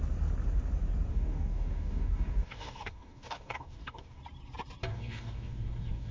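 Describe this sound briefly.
Engine and road noise inside a Toyota Land Cruiser's cab on the move.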